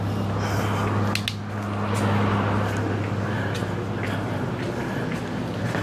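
Steady low hum of workshop background noise, with handling rustle and a couple of light clicks about a second in.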